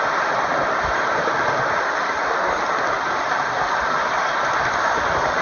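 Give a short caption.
1-inch-scale ride-on miniature train cars rolling along the track: a steady noise of steel wheels running on the rails, with an uneven low rumble underneath.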